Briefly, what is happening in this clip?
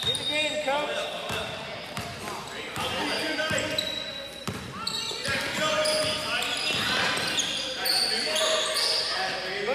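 A basketball being dribbled on a hardwood gym floor during a game, with players and spectators shouting indistinctly, all echoing in a large hall.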